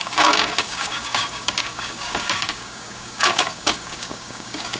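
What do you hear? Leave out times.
Irregular sharp clicks, knocks and light rattles from hands working a BIC 960 turntable record changer: the record on the changer spindle and the front control buttons.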